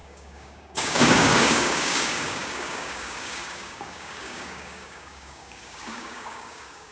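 A person in full motorcycle leathers and helmet jumping into a pool: one big splash about a second in, then water sloshing and churning as he moves about, with a couple of smaller splashes.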